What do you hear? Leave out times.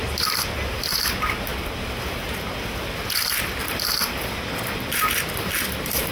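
Press photographers' camera shutters clicking in quick, overlapping bursts.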